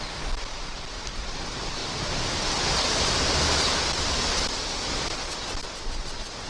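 Wind buffeting the microphone: a loud, gusting rumble and hiss.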